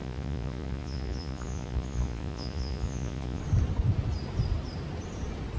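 Thin, high calls of a small songbird: short notes, often in quick pairs, repeated from about a second in, over a steady outdoor hiss. A few low thumps fall around the middle.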